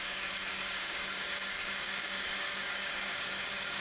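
Small electric motors of a Mould King brick crane model running steadily through worm gears, extending the outrigger beams, with an even whirring hum.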